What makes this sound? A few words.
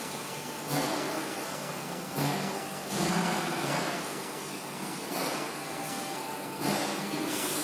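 machinery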